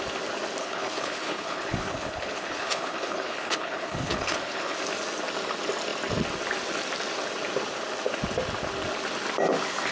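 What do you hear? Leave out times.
Battered potato strips deep-frying in oil in a frying pan, a steady bubbling sizzle. A few light knocks and clinks.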